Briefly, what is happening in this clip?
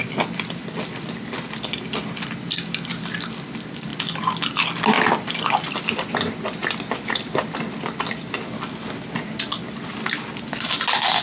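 Close-miked chewing and crunching of Chinese takeout food, including crispy fried wontons: irregular crunches with quieter chewing between them.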